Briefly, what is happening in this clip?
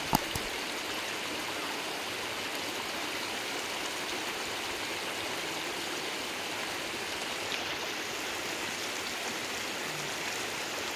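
Shallow stream rushing over rock at the head of a waterfall, spilling in a small cascade: a steady, even rush of water.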